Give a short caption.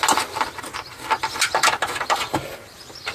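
A plastic radiator fan shroud being handled and fitted into place: a run of irregular clicks, knocks and rattles of plastic against metal.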